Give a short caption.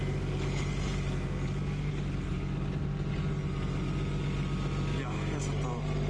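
Mini excavator heard from inside its cab: the diesel engine running steadily under load with the hydraulics whining as the boom and bucket dig.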